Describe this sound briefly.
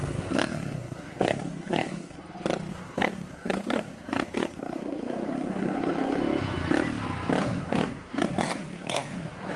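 A motor vehicle engine revving up and down, with runs of sharp, irregular clacks in between.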